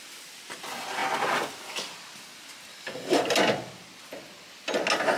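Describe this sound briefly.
Cedar boards being shifted and laid down on a lumber pile: wood scraping and knocking on wood in several separate bouts.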